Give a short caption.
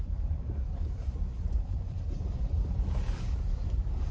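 Car cabin road noise while driving on a gravel road: a steady low rumble from the tyres and body, with scattered small clicks and ticks from loose stones.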